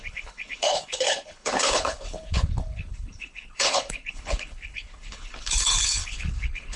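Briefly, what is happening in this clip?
Metal dishes and bowls clinking and knocking as they are handled, a handful of separate sharp knocks.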